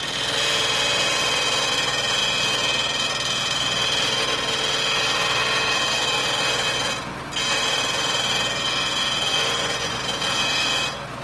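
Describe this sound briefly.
A carbon-steel lathe gouge being ground on the spinning abrasive sanding disc of a Shopsmith: a loud, steady scraping grind over the motor's hum.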